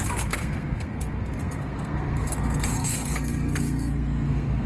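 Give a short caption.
Small metal pieces clinking and rattling as they are handled, in many short irregular clicks over a steady low rumble, with faint voices in the background.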